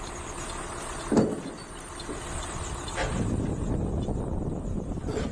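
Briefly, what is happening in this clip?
Heavy diesel truck engine running steadily.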